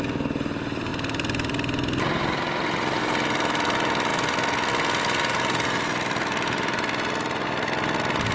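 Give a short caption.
Single-cylinder diesel engine of a Kubota two-wheel walking tractor running under load in deep mud, its pitch rising and falling as it labours.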